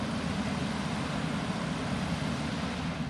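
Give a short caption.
Pilatus PC-21 turboprop aircraft running on the ground: a loud, steady rushing noise.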